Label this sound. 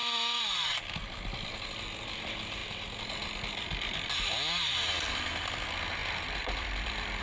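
chainsaw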